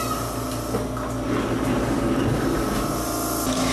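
Steady electrical hum of an LED facial light panel running with its cooling fan.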